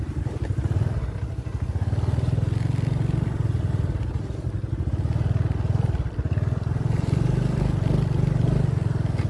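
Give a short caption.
Motorcycle engine running steadily as it is ridden along a dirt road, with a couple of brief dips where the throttle eases off.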